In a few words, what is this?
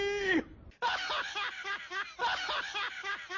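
laughter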